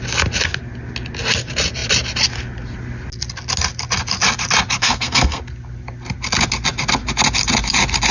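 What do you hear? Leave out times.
Metal scraping tool scraping shattered glass and adhesive out of an iPad's aluminium frame edge, in quick repeated scraping strokes with small gritty clicks.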